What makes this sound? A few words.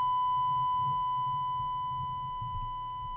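test tone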